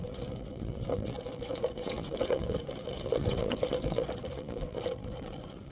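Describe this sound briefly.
Downhill mountain bike rattling and clattering as it rolls down a rough dirt trail, tyres crunching over dirt and loose stones with many small knocks from bumps.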